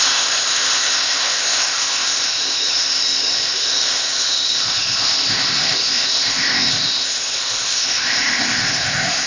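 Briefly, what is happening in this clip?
Angle grinder with a cutting disc running continuously as it cuts through a piece of scrap. Its whine sags in pitch each time the disc is pressed into the cut and climbs back as the pressure eases, many times over.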